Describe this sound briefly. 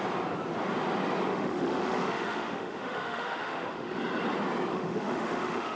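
A train passing through a railway level crossing at close range, its noise swelling and easing a few times as the cars go by.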